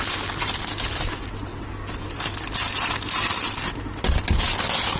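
Plastic seasoning sachets and packaging crinkling and crackling as they are handled, with a dull knock about four seconds in.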